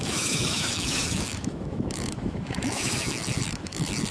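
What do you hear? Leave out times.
Spinning reel on a feeder rod being wound.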